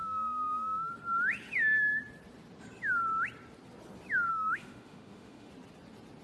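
A person whistling: a long note that dips and holds, then rises sharply, followed by two short swooping whistles that dip down and snap back up.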